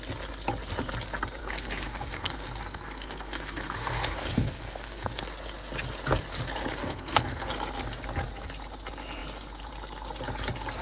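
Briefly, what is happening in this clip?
Beef and pumpkin curry bubbling in a large metal pot while a spatula stirs it, with frequent scrapes and knocks against the pot.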